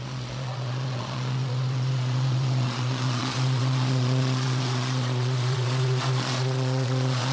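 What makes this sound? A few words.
tractor engine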